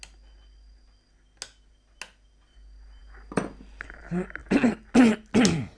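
A man coughing and clearing his throat several times in quick succession, starting about three and a half seconds in, after a few light clicks.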